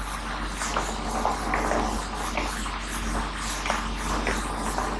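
Handheld whiteboard eraser wiping marker ink off a whiteboard: faint, repeated rubbing strokes.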